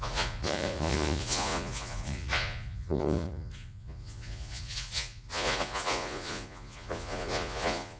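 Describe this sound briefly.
Footsteps crunching and scuffing over debris on a littered floor, in irregular cracks and scrapes, with a steady low hum underneath.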